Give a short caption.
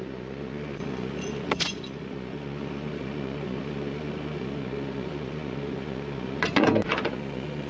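Compact tractor engine running at a steady speed, with a few sharp knocks.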